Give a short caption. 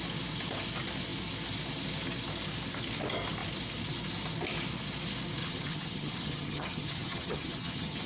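Food frying in oil in a frying pan, a steady sizzle, with a few sharp knocks from kitchen utensils.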